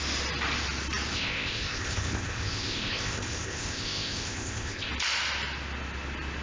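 Chalk swishing against a large black board in sweeping circular strokes, about one stroke a second, ending with one short, sharp scrape, the loudest sound, about five and a half seconds in.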